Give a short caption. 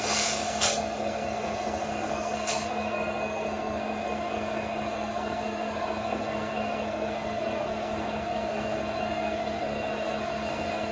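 CC 205 diesel-electric locomotives idling at a standstill: a steady engine drone with a fast low pulsing beat.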